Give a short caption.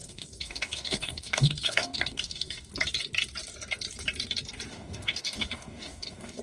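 Cooking over an open wood fire: a fast, irregular stream of small crackles and pops from the burning wood and the simmering pot on it.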